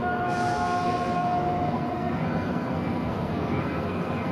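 Air horn on an approaching EMD F40PH diesel locomotive, one multi-note chord held for about two seconds, sounding over the steady rumble of the train.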